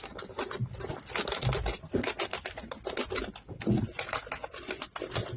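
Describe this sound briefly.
Gerbil gnawing and tearing at a sheet of cardboard.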